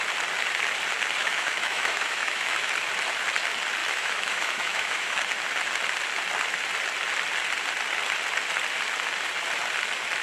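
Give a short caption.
Steady rain falling on the surrounding forest foliage, an even hiss.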